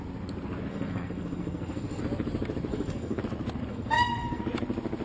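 A motorboat engine runs steadily nearby with a fast, even low throb. About four seconds in, a short high-pitched tone sounds for about half a second.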